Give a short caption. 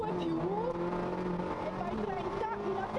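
Peugeot 106 Group N rally car's four-cylinder engine running hard, heard from inside the cabin.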